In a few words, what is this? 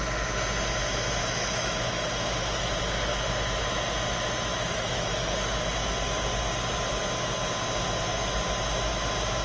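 heat gun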